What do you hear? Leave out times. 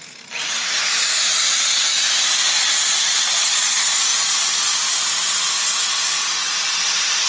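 Handheld angle grinder spinning down.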